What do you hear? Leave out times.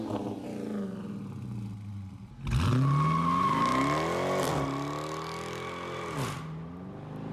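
2017 Dodge Charger R/T Daytona's 5.7-litre Hemi V8 through its active performance exhaust.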